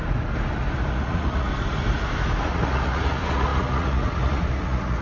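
Steady low road rumble inside the cabin of a moving car.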